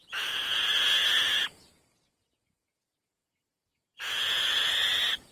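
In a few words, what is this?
kite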